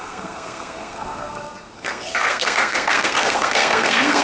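About two seconds of near silence, then an audience bursts into applause about halfway through, many hands clapping.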